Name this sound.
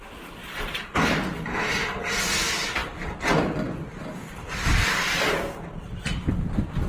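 metal roofing sheet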